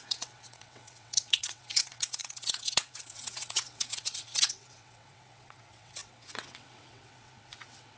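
Thin factory plastic wrap being peeled off an 18650 cell by hand: a dense run of crinkling and tearing crackles for a few seconds, then a few light clicks.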